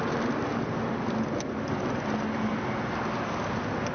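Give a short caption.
Steady road traffic noise from passing vehicles on a nearby road, starting suddenly a moment in and running at an even level.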